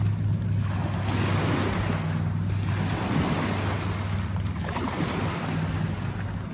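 Small lake waves washing up over gravel and rocks at the water's edge, surging in and falling back about every two seconds.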